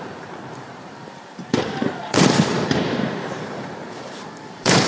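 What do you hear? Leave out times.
Aerial firework shells bursting overhead.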